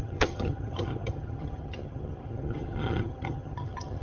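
Scattered light clicks and knocks from fried gram-flour vadas being handled off a plate and dropped into a bowl of yogurt, with a dull low thud-like rumble about three seconds in.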